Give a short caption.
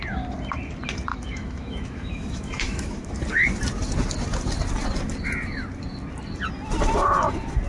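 A flock of house crows calling and cawing while feeding, mixed with short chirps and scattered sharp clicks.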